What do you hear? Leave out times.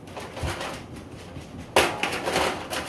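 Disposable aluminium foil pans crinkling and clattering as they are pulled down from a stack.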